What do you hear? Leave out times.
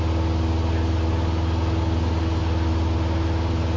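A Cessna's piston engine and propeller droning steadily, heard from inside the cabin.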